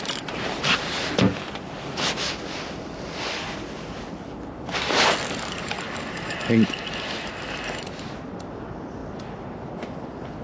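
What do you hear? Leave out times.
Rustling and handling noise from clothing and fishing tackle while a hooked fish is played on a bent rod.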